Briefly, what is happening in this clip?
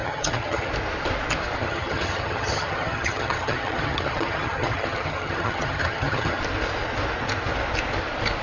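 Heavy rain falling steadily as a continuous hiss and rumble, with scattered small clicks of a metal fork and spoon against a noodle bowl and eating sounds.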